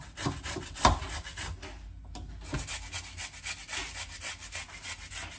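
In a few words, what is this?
grater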